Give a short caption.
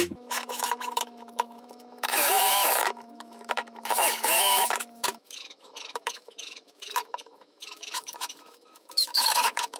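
Workshop handling sounds: plywood parts clattering and knocking on a wooden workbench as they are picked up, set down and fitted together, with a few short bursts of power-tool noise.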